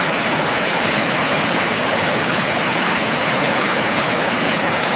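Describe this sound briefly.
Steady rushing of water over the Mrežnica river's small waterfalls.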